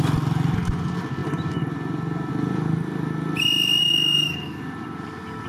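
A single shrill whistle blast, about a second long, a little past halfway, over the steady low rumble of an idling diesel locomotive.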